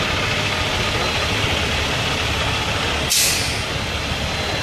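Heavy truck's engine running with a steady low rumble, and a single sharp hiss of released air-brake air a little over three seconds in.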